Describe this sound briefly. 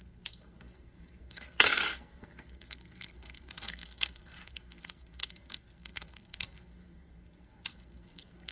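Small plastic clicks and crinkling as a sealed plastic cup of cranberry sauce is handled and opened, with a fork tapping against plastic.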